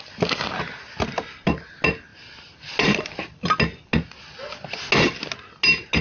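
Hammer blows on the steel kingpin sleeve of an MTZ tractor's final-drive housing, driving it out by hand: about ten sharp metallic strikes at uneven intervals, each with a brief ring. The sleeve is moving out under the blows.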